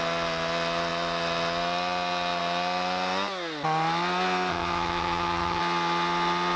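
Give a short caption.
Gas chainsaw running at a steady speed while trimming the sharp corners off a squared log.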